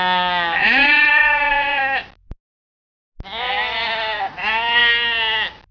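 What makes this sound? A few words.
sheep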